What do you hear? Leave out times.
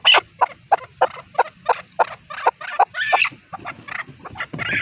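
Chukar partridge calling.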